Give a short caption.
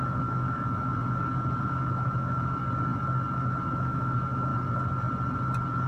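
Electric stand fan running: a steady low hum with a thin, steady high whine above it.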